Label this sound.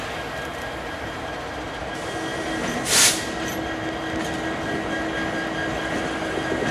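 diesel locomotive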